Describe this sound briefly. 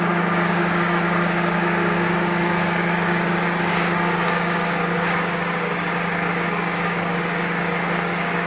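FRIAC microwave oven running, a steady low hum with fan noise, as it heats a bag of microwave popcorn. A few faint ticks come now and then.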